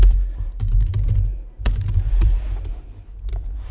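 Typing on a computer keyboard: a quick run of keystrokes at first, then a few scattered key clicks.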